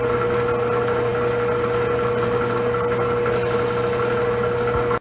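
Bench drill press motor running steadily: an even hum with a clear constant mid-pitched tone, cutting off abruptly near the end.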